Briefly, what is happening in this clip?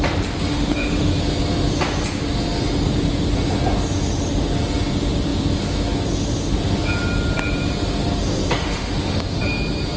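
Factory machinery ambience: a steady hum and hiss.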